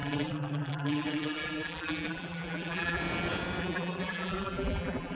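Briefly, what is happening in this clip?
Onboard Vortex Mini Rok 60cc two-stroke kart engine, its pitch climbing as it accelerates out of corners and dropping under braking, several times over.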